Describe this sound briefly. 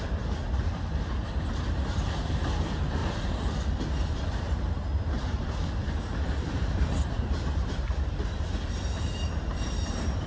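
Freight train rolling past, a loud steady rumble of cars on the rails.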